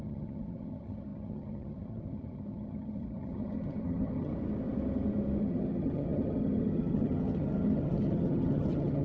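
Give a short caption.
Setra S415 NF city bus's diesel engine idling steadily.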